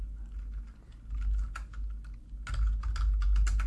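Typing on a computer keyboard: a few scattered keystrokes at first, then a quicker run of keys in the last second or so, over a steady low hum.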